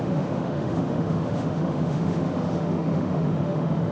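Steady road and engine noise heard from inside a car's cabin as it drives.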